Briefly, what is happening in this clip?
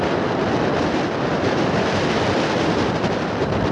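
Steady, loud wind rushing over the microphone of a fast-moving vehicle, mixed with road noise.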